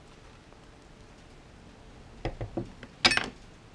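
Handling noise as the bass parts are moved on the bench: a few soft knocks about two and a half seconds in, then one sharp clink a little after three seconds.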